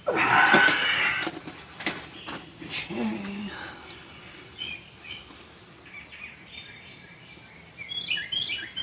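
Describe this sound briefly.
Birds chirping faintly in the background, with short scattered calls throughout.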